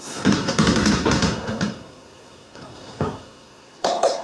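Metal slotted spatula scraping and stirring through food in a frying pan, then a few sharp clicks of the spatula knocking against the pan near the end.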